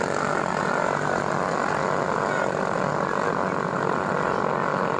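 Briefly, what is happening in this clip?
Several ketinting longtail race boats in the 13–18 hp underbone-engine class running flat out together, a steady dense engine drone.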